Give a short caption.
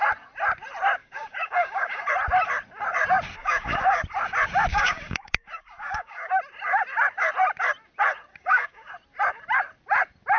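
A team of Samoyed sled dogs in harness barking, many dogs at once and without pause: the pre-start clamour of dogs eager to run.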